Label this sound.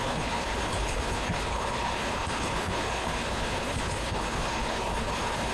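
computer mouse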